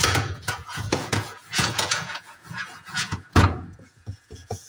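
Sponge scrubbing a metal mesh range-hood grease filter in a stainless steel sink, a quick run of scratchy rubbing strokes, with one louder knock about three and a half seconds in.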